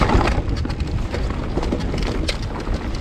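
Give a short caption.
Conway WME enduro mountain bike on Schwalbe tyres riding down a steep, rough trail: a constant rush of tyre and trail noise with dense knocks and crunching impacts.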